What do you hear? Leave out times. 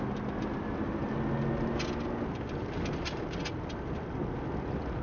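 Car engine and tyre noise heard from inside the cabin while driving.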